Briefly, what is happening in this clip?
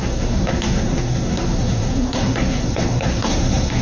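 Irregular light taps and clicks of writing on a board, over a faint steady hum.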